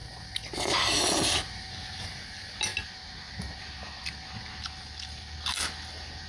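Noodles being slurped up in one loud burst about half a second in, followed by a few short clicks of biting and chewing.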